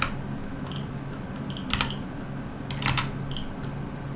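Computer keyboard keys and mouse buttons clicking now and then, about one press a second, over a faint steady low hum.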